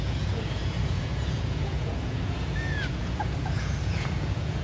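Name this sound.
outdoor ambience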